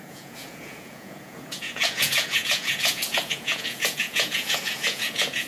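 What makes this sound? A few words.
robotic fish toy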